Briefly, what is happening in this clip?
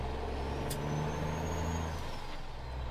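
Straight-piped Caterpillar 3406 inline-six diesel in a Kenworth W900 idling steadily.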